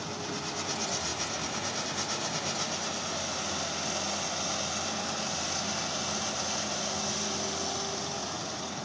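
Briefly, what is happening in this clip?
Diesel engine of a Halla 130W wheeled excavator running steadily under load as it digs and dumps soil into a tractor trolley, with a few sharp knocks along the way.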